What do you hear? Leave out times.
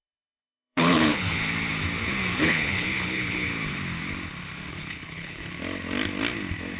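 Motocross bike engine revving up and down on a dirt track, over rushing wind and dirt noise, heard from a camera mounted on the bike.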